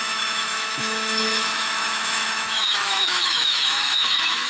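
Dremel rotary tool running with a stainless steel wire brush wheel, scrubbing the steel of a straight razor blade near the tang. From about two and a half seconds in, the whine wavers up and down in pitch as the wheel bears on the blade.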